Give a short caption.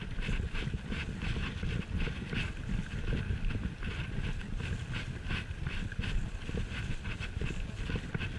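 Mountain bike riding fast down a dirt forest trail: the tyres rumble over the ground, with a constant clatter of clicks and knocks from the bike as it bounces over the surface.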